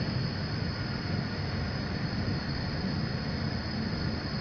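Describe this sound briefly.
Clayton CD40 40-tonne diesel locomotive running along the track: a steady, loud engine and wheel rumble with a constant high whine above it. Brief high squeals come and go.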